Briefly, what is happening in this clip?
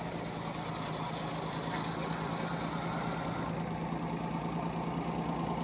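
Gas engine, which sounds like a truck engine, driving a circular sawmill blade through a log, with the hiss of the blade cutting wood.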